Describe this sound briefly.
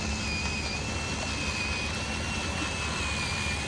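Small motor of a homemade tracked model vehicle running steadily, making a high whine that wavers slightly in pitch, over the rattle of its chain-and-sprocket track drive.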